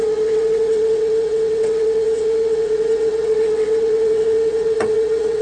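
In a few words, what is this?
radio test tone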